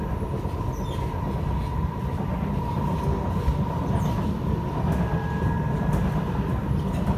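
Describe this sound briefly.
Kawasaki & Nippon Sharyo C751B electric train heard from inside the car while running.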